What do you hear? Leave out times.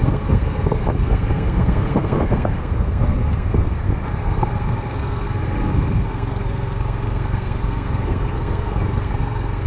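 Small motorcycle engine running steadily on the move, under a heavy low rumble of wind buffeting the microphone.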